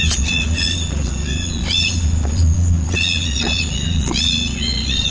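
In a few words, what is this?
animal calls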